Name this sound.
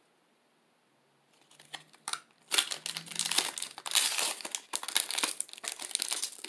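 booster pack wrapper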